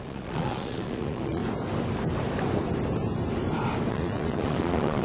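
Steady noise of ocean surf, with wind on the microphone.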